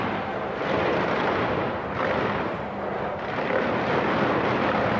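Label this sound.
fireworks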